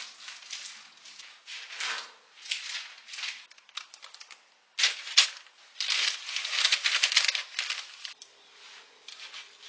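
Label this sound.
parchment paper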